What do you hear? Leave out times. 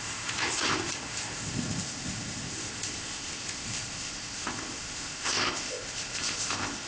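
Oil sizzling steadily in a pan as bottle gourd (dudhi) tikkis shallow-fry.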